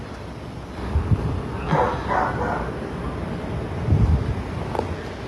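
Dogs barking a few short times, faintly, with a low rumble a little later.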